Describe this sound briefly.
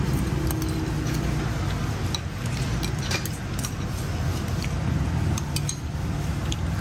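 Chopsticks and spoons clinking now and then against ceramic noodle bowls, over a steady low rumble.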